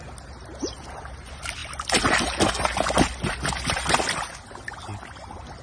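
Hands splashing and sloshing in shallow muddy water as they dig into an eel's burrow, with a dense run of splashes from about one and a half seconds in to about four and a half.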